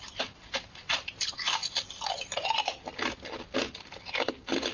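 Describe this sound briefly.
Hard clear ice being bitten and chewed: a dense, continuous run of sharp cracks and crunches.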